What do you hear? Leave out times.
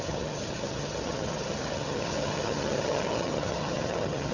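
Freight train tank cars and covered coil cars rolling past on a curve, a steady rumble of steel wheels on the rails.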